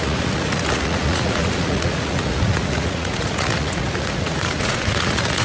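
Nylon tent fabric flapping and crackling in storm wind, heard from inside the tent: a steady rushing noise with a few sharper cracks in the second half.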